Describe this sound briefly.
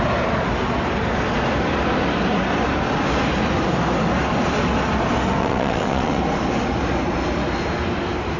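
Jet noise of a Boeing 737's CFM56 engines on final approach to land.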